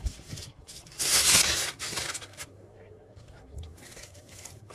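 A few sharp clacks of metal barbecue tongs on the grill grate and steak, then a short, loud scrape about a second in.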